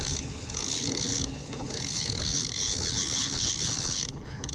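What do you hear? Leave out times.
Gold lever-drag trolling reel cranked steadily as line is wound in on a hooked false albacore, the winding breaking off briefly several times. A steady low rumble of the boat runs underneath.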